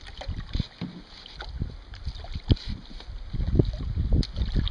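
Wind buffeting the microphone in uneven low gusts while a canoe is paddled on a river, with light water sounds and a couple of sharp knocks, one a little past the middle and one near the end.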